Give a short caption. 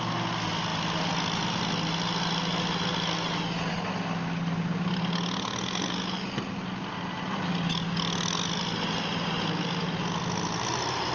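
Kubota diesel tractor engines working under load as front dozer blades push and level soil, a steady engine note throughout. A high whine rises and falls several times over it.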